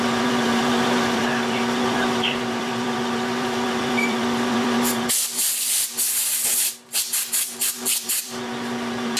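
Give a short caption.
Milling machine running steadily with a constant hum while an end mill cuts a keyway in a steel shaft under power feed.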